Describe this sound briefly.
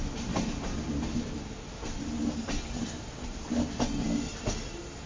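Passenger express train coach running at low speed, heard from inside: a steady low rumble of the wheels on the track, with sharp irregular clicks as the wheels cross rail joints.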